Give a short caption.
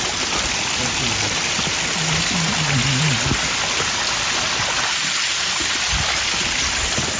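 Steady rushing of a small forest stream.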